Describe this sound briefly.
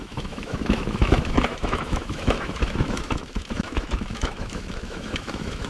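Mountain bike ridden fast down a dirt and rocky singletrack: continuous rumble of knobby tyres on dirt, with the bike's chain and frame clattering over bumps.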